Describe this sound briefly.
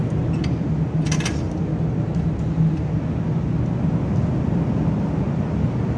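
Steady low rumble of road traffic.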